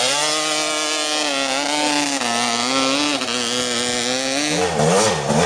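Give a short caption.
Kawasaki KX motocross bike engine revved hard over and over, its pitch sweeping up and down as the throttle is blipped.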